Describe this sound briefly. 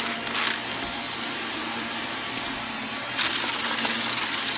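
Shark upright vacuum cleaner running steadily with a hum, pushed back and forth over carpet. The rush swells louder for a couple of stretches, and a few sharp knocks come through.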